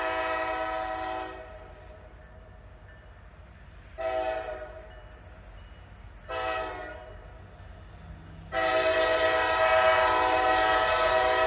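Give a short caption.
Norfolk Southern diesel locomotive air horn, loud: a long blast, two short blasts and another long blast.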